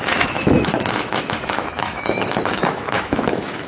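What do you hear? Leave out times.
Many fireworks and firecrackers going off at once across the sky: a dense, irregular run of bangs and crackles with a few thin whistles among them.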